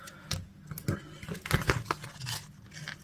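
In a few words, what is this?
adhesive sheet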